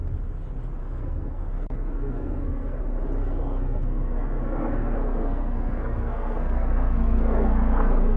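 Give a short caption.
City street traffic, with a motor vehicle passing close by.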